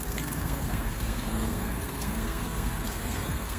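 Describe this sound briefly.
Water spraying steadily from a garden hose spray nozzle and splashing onto a plastic cooler lid.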